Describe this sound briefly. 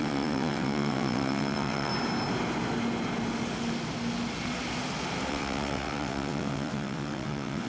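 Volvo FMX 370 fire engine's diesel engine pulling away and driving past, its note wavering and rising as it accelerates through the turn.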